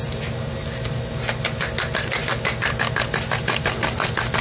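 Lead 00 buckshot pellets clicking as they are worked into a 12-gauge shotgun hull: a fast, even run of small sharp clicks, about six a second, starting about one and a half seconds in.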